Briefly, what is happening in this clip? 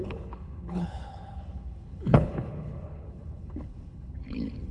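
A man's low guttural grunts and heavy breaths.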